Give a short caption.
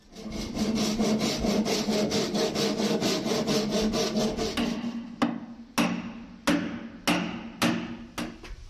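Plywood being sawn: a quick, even run of saw strokes.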